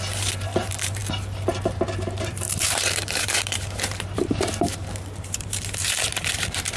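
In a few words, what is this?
rustling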